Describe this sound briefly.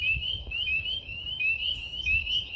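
Chorus of frogs calling.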